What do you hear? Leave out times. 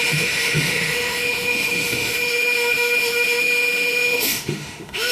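Small electric precision screwdriver whining steadily as it drives the rocker-arm screws on a miniature V8 engine's valve gear.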